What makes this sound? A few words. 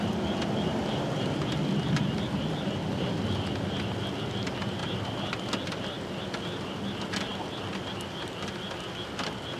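night chorus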